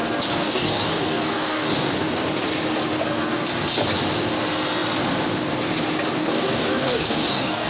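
A 1600-ton hydraulic forging press and its manipulator working a red-hot billet: loud, steady machine noise with a hum, broken by three short bursts of hiss about three seconds apart.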